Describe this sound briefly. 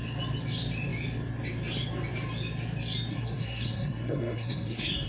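Baby lovebird begging with a run of short, high-pitched calls while it is hand-fed soft food from a spoon, over a steady low hum.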